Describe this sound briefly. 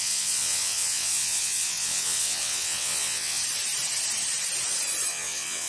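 CNC plasma cutting torch hissing steadily as its arc cuts through steel plate.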